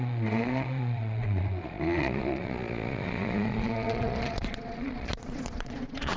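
Race jetski engine heard from an onboard camera. Its pitch rises and falls as the throttle is worked, over a steady rush of water. In the last couple of seconds sharp cracks and buffeting come as spray hits the camera.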